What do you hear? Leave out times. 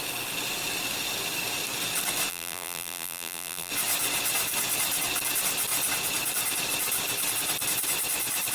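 Small sanding sponge cut from a nail sander rubbing along the seam of a plastic model kit part, smoothing the joint. Faint, scratchy sanding strokes come in two spells.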